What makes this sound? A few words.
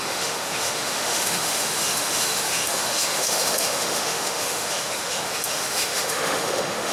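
ambience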